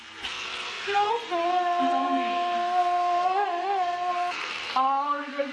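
A young woman's voice drawing out a long sung "nooo" on one held note for about three seconds, wobbling in pitch near the end before it breaks off.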